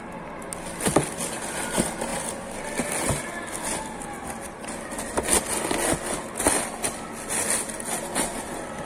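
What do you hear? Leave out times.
Tissue paper rustling and crinkling as it is pulled about inside a cardboard shoe box, with irregular scrapes and taps from handling the box.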